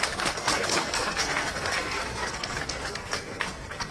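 A crowd applauding, loudest in the first second or two and thinning out toward the end.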